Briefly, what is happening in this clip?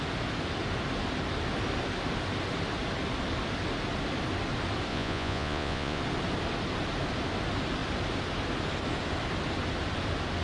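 Loud, steady hiss: even noise spread across the whole range, with no tones, breaks or separate sounds.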